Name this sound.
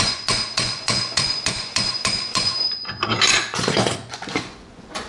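reciprocating saw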